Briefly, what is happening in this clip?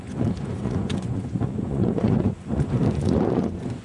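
Strong wind buffeting the microphone: a loud, gusty low rumble that swells and eases.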